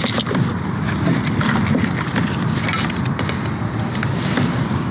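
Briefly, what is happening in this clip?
Dry marsh grass and reeds rustling and scraping along a plastic kayak hull, with many small crackles and snaps, as the kayak is pushed through a narrow marsh channel. Wind buffets the microphone.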